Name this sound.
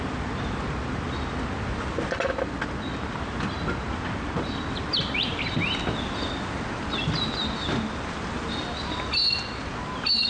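bird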